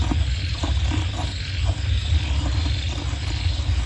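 A steady low rumble with a high hiss over it, and a few faint light knocks as a metal turntable holding a potted bonsai is turned by hand.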